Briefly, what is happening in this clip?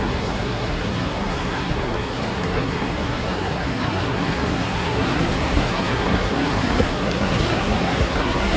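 Loud, steady rush of whitewater rapids around a kayak paddling downstream.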